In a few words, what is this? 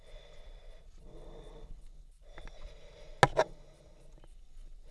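breathing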